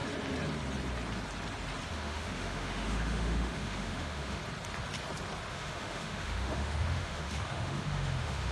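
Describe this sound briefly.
Hooves of a stampeding wildebeest herd pounding down a dry, dusty bank: a dense, steady patter like rain over a low rumble.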